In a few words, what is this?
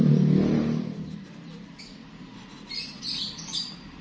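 marker pen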